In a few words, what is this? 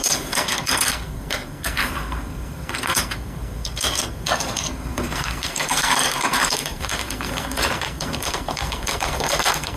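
LEGO bricks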